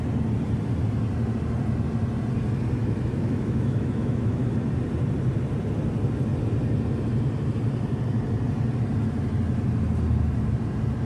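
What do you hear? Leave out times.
Car driving at motorway speed, heard from inside the cabin: a steady low drone of tyre and engine noise.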